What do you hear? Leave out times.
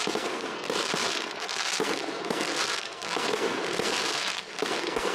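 Aerial fireworks display.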